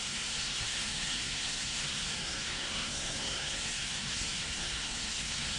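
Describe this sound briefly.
Steady in-flight noise of a flexwing microlight trike cruising: an even hiss of wind and engine, with a faint steady hum beneath.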